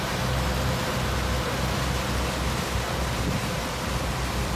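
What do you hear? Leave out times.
Passenger ferry under way: a steady low engine drone under the rush of its churning wake.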